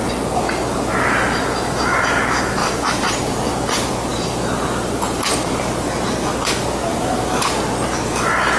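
Carving knife shaving thin slices off the edge of a green birch spatula: faint scraping with a handful of light, sharp clicks, the loudest about halfway through.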